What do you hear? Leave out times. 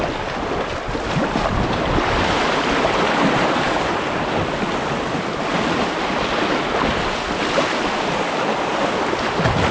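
Tidal rapids: churning, rushing whitewater, with wind buffeting the microphone.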